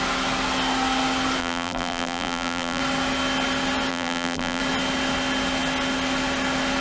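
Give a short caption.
Hayward Super Pump VS variable-speed pool pump running steadily at 2250 rpm: a constant motor hum with a clear, unchanging tone over it.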